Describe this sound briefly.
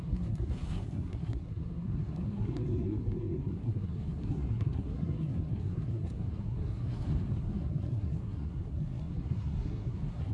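Cabin noise inside a Boeing 777-200 during its landing roll: a loud, steady low rumble of the engines and the wheels on the runway, with a few sharp knocks and rattles.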